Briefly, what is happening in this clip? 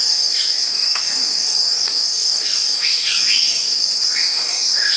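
Steady high-pitched insect chorus of tropical forest.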